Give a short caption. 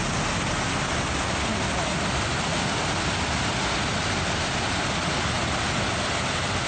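Steady rushing of a fast mountain stream tumbling over rocks, a constant roar of water.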